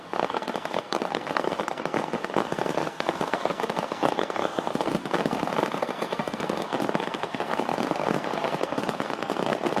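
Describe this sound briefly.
A fireworks barrage, dense crackling and bursting in rapid succession.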